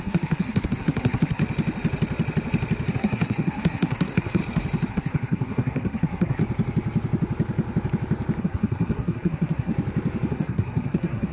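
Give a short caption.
Small motorcycle engine running steadily while being ridden, a fast even beat heard up close from the rider's seat.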